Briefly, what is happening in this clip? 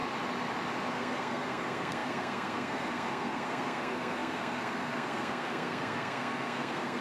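Fire apparatus diesel engine running hard to drive its pump or aerial ladder.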